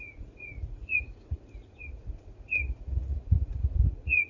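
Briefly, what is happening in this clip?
Small songbirds calling.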